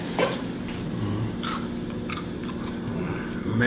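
A person chewing and biting into food, with a few short wet mouth clicks, over a steady low hum.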